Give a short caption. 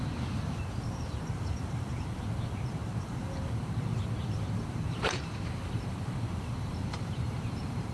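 Golf club striking range balls: three sharp cracks.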